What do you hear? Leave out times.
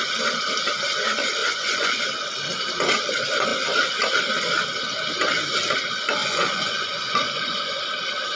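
Chopped onion and tomato masala sizzling steadily in hot oil in a metal pot. A metal spoon stirs and scrapes against the pot.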